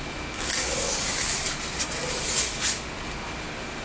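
Rustling and a few light clicks from hands handling small craft pieces on a work table, lasting about two and a half seconds.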